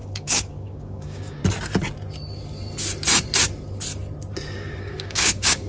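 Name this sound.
spray can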